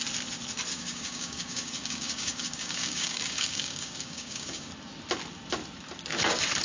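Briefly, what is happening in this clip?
Dry-rub seasoning shaker being shaken over beef ribs, the granules rattling in the bottle and scattering onto the meat, over a steady low hum.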